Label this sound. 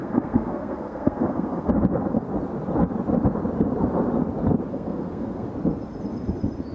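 thunder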